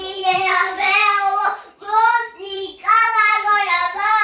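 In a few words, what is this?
child singing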